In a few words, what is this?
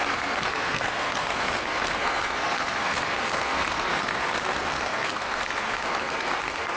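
applause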